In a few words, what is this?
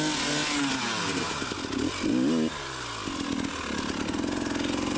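dirt bike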